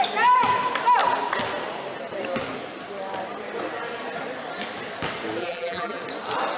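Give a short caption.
Basketball shoes squeaking on a hardwood gym floor and a basketball bouncing during live play.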